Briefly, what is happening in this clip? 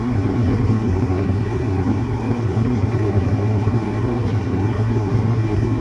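Caterpillar D8 crawler dozer's diesel engine idling steadily at about 700 rpm, heard from inside the cab.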